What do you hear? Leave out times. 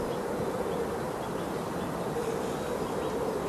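Ducks quacking on a park lake over a steady rustle of wind in the trees, with small birds chirping faintly in the background.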